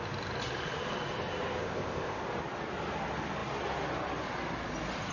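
Steady city street noise with a low traffic rumble.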